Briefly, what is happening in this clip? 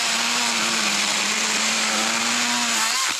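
Makita MUC101D 18V cordless handy chainsaw cutting a log in four runs of the trigger, with short pauses between.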